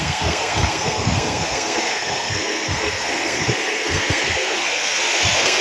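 Swollen floodwater rushing steadily, a constant hiss, with irregular low wind rumbles buffeting the microphone.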